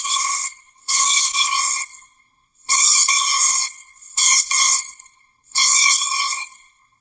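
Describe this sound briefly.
Squeaky dog toy squeezed over and over.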